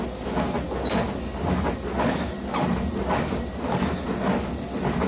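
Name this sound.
treadmill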